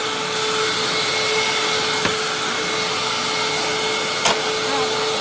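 Hoover WindTunnel Lite upright vacuum cleaner running steadily on carpet, a rush of air with a steady pitched whine, and one sharp click near the end. Its brush-roll belt is worn out, which the owner calls shot.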